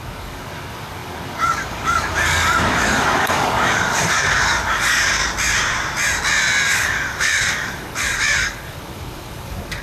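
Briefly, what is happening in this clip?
A group of American crows squabbling, their caws coming fast and overlapping.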